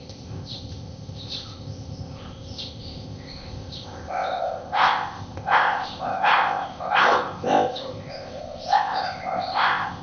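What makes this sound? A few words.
rooster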